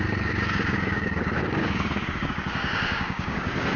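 Suzuki GN250's single-cylinder four-stroke engine through a short megaphone exhaust, running with a rapid, even beat of exhaust pulses as the bike pulls away from a stop. The owner calls the exhaust loud.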